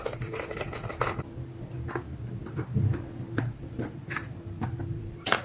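Irregular clicks, taps and rustles of a JBL Charge 3 portable speaker's plastic housing and fabric-covered shell being handled and refitted by hand, with a sharper click about five seconds in.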